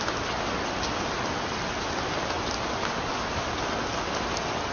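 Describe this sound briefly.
Steady rain falling without a break, with scattered sharper drop taps through the hiss.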